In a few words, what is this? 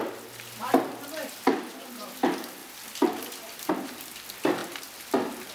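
rain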